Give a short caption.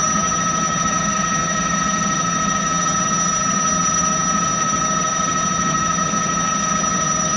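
A steady mechanical drone: an even hiss with several constant whining tones, low and high, that never change.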